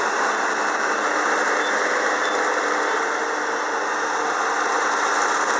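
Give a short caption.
Kubota combine harvester running steadily while cutting lodged rice: a dense, even mechanical noise of engine, cutter and threshing gear under load.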